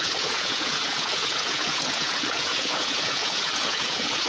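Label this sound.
running water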